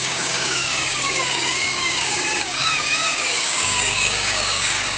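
Handheld electric circular saw ripping a sheet of 18 mm plywood lengthwise, its motor whine wavering in pitch as the blade bites into the wood, dying away near the end.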